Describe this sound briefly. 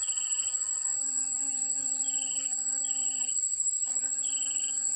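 A steady high-pitched insect drone.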